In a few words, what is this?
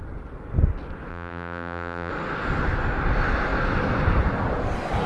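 wind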